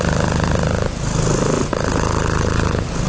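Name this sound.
cat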